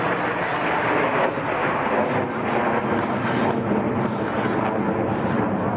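Loud, steady jet noise from a formation of five F/A-18 Hornets, each with twin turbofan engines, flying past together.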